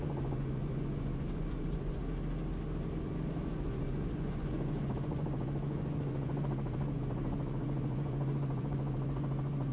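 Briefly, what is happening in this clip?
Helicopter in flight: its engine and rotor make a steady, unchanging drone with a strong low hum.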